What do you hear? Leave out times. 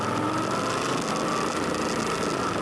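Motorcycle engine running while the bike is ridden, with wind rushing past.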